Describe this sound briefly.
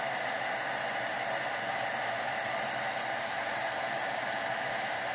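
DataVac electric duster running steadily, its blower pushing a constant stream of hot air with a faint whine over the rush. The heated air is blasting built-up residue out of a vaporizer cooling chamber.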